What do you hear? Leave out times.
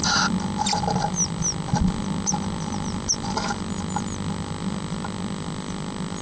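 Blue tits shuffling and pecking in the wood shavings of a nestbox.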